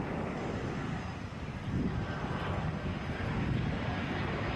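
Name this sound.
airplane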